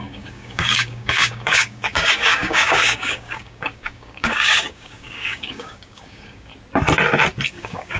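A utensil scraping and scooping chicken alfredo in a plastic microwave-meal tray, in three bunches of short scrapes and clicks with pauses between them.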